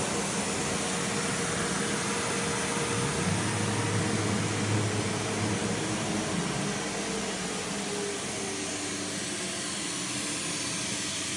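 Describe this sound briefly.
CNC router running with its spindle and dust-extraction hose drawing air: a steady, dense machine noise with a few steady hums.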